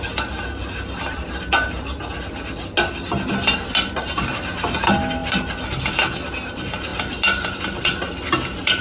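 Thin wooden stirrer scraping and tapping against the inside of a stainless steel bowl while stirring melting oil and butters in a double boiler, as a run of faint, scattered clicks. The sharpest click comes about three quarters of the way through.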